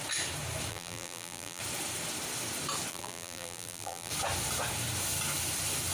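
Sliced onions with half-boiled carrots, beans and green chillies sizzling steadily in hot oil in a kadai, with a few short clicks as a spatula stirs and scrapes the pan.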